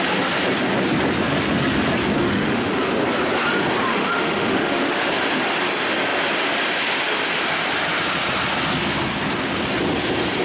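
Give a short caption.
Loaded coal unit train's steel hopper cars rolling past at close range: a steady rumble and rattle of wheels on the rails.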